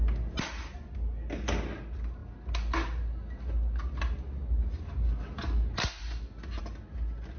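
Plastic snap-fit clips of a Huawei B612 router's casing popping loose with several sharp clicks as the shell is pried and pulled apart by hand, with scraping of plastic between the clicks.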